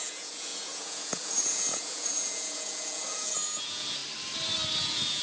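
Handheld angle grinder running, its disc grinding against steel square tubing with a steady high whine and rasp.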